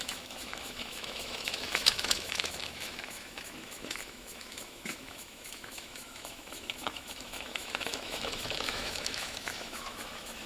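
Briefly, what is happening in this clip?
Mountain bike tyres crunching over a gravel dirt road as riders pass one after another. The noise swells and fades several times, with scattered small clicks and rattles.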